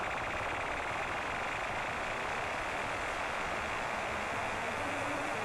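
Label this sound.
DJ set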